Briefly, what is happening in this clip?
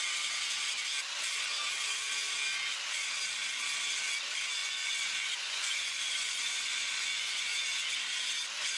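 Angle grinder with a cutting disc slicing through the steel shell of a sealed refrigerator compressor.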